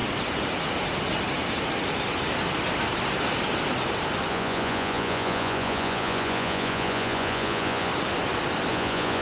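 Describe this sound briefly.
Water released through a dam's open gates, gushing out in a steady, powerful rush.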